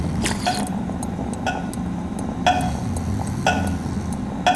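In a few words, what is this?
clock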